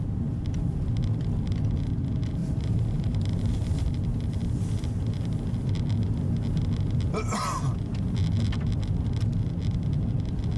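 Steady low rumble of a car's engine and tyres on a snow-covered road, heard from inside the cabin. A short pitched sound cuts in briefly about seven seconds in.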